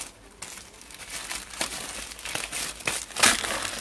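Crinkling and rustling of cardboard and plastic packaging as hands rummage through a shipping box, in scattered bursts with a louder crinkle about three and a half seconds in.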